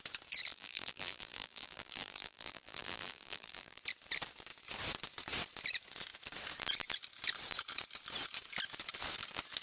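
Scattered clicks, knocks and scrapes, with a few short squeaks, as a large painted wainscot frame is handled and shuffled into place against the wall, the sharpest clicks about six and a half seconds in.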